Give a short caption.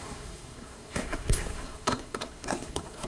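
Close handling noises.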